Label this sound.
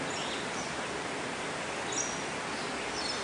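birds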